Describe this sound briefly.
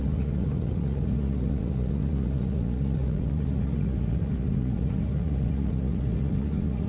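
Combine running steadily with its grain unloading auger engaged, a constant low drone of engine and auger heard from inside the cab while shelled corn is unloaded.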